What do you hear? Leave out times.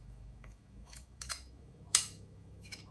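Two small metal spoons clicking and scraping against each other as sticky tahini is scraped from one with the other.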